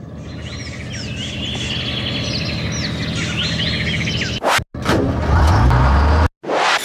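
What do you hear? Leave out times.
Small birds chirping over a steady low hum.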